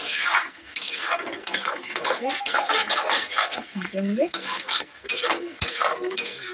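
Flat metal spatula scraping and stirring masala paste as it fries in an aluminium kadhai, in repeated strokes over a steady sizzle. This is the bhuna stage, where the spice paste is fried until cooked before water is added.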